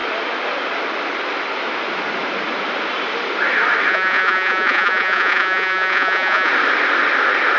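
Heavy rain pouring onto a flooded street, a steady hiss of rain and running water. About three and a half seconds in, a louder, brighter rush of water starts suddenly and lasts about four seconds.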